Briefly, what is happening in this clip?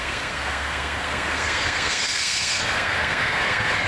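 DB Class 628.2 diesel multiple unit approaching, its running noise growing steadily louder.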